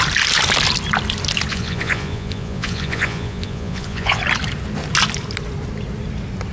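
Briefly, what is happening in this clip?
Bare feet wading and sloshing through ankle-deep muddy water, with hands splashing into the mud, in short irregular splashes at uneven intervals.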